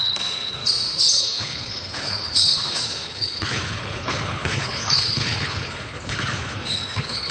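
Basketball play in a gym: sneakers squeaking repeatedly on the court floor and the ball bouncing, with players' voices.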